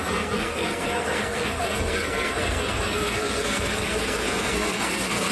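Lionel O gauge steam locomotive and its train running on tubular three-rail track: a steady mechanical running sound with an even, rhythmic clicking.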